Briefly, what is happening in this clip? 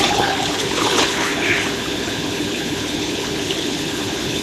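Pond water sloshing and trickling around a person wading slowly through it, with a faint steady hum underneath.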